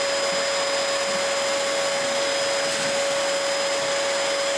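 Dyson DC28 upright vacuum running steadily through its wand and flat-out floor tool: an even rush of air with a steady whine, at a constant low level.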